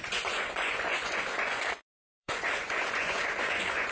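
Audience applauding, a dense patter of many hands clapping. It cuts out suddenly about halfway through, a gap of about half a second in the recording, then carries on.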